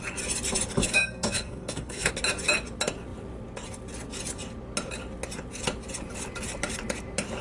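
A metal spoon stirring thick glue and shaving cream slime mix in a glass bowl, with quick, irregular clinks and scrapes against the glass and a short lull about halfway.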